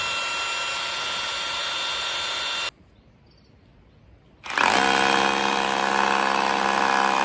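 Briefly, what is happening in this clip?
Cordless KIMO hammer drill boring into an old wooden board in hammer-plus-drill mode. It runs in three bursts.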